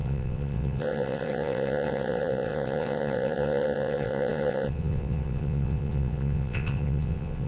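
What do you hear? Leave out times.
Steady low rumble and whir of kitchen machinery noise while a pan cooks on an induction hob. It switches abruptly several times between a deeper rumble and a higher hum, with a few faint clicks of utensils.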